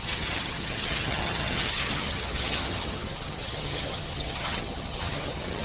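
Wind buffeting the microphone with a heavy low rumble, over the steady hiss of surf on a shingle beach, with irregular surges of hiss.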